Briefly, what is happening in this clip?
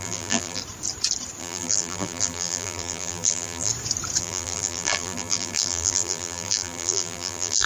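Soft chewing of a mouthful of biryani and chicken curry, with irregular sharp wet mouth clicks scattered throughout.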